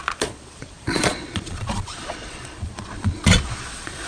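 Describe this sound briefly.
Scattered clicks and knocks of a stamping platform and craft supplies.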